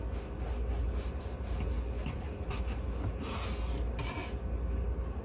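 Knife sawing back and forth through a crusty sourdough loaf on a wooden cutting board, in repeated rasping strokes, with a sharp tap at the very end.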